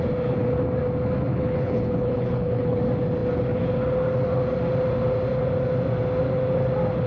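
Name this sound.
race car engines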